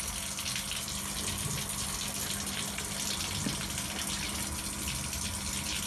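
Steady rush and splash of water in a garden fish pond, with a faint steady low hum underneath.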